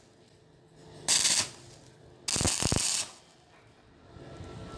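Stick (arc) welder crackling and hissing as the electrode strikes an arc on steel tubing, in two short bursts about a second apart, the second one longer: quick tack welds on the frame.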